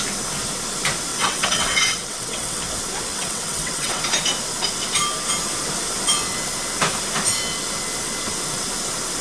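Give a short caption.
Steam locomotive Dolgoch, an 0-4-0 well tank, hissing steadily with scattered metallic clicks and knocks.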